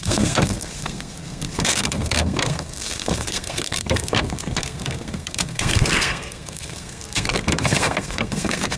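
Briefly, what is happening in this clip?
Adhesive tape being pulled and torn, with close crackling and scraping handling noise right at the microphone: a run of irregular cracks and scrapes.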